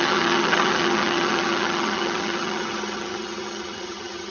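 A steady low hum with two even tones, fading out gradually over the few seconds.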